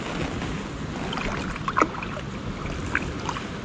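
Steady wind and water noise around a kayak sitting on a lake. There is a sharp tap about two seconds in and a fainter one about a second later.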